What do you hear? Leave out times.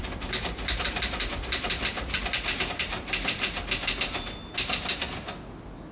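Typing on a keyboard: fast runs of keystrokes broken by short pauses and scattered single taps.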